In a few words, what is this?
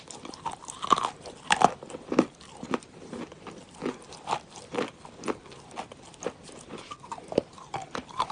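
clay eating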